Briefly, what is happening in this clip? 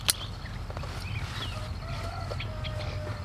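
Outdoor rural ambience: short chirping bird calls over a low steady rumble, broken by about six sharp, isolated clicks.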